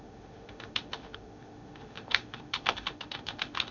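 Typing on a computer keyboard: a couple of keystrokes about half a second in, then a quick run of keystrokes in the second half.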